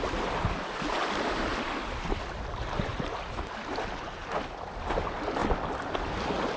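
Footsteps crunching over gravel and loose rock, with scattered clicks of stones underfoot, over a steady wash of small waves lapping at the shore.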